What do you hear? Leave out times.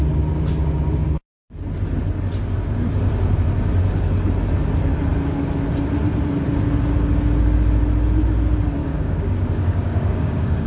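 Detroit Diesel Series 50 EGR inline-four diesel and Allison B500R6 automatic transmission of a 2001 Orion V transit bus, heard from inside the cabin while driving.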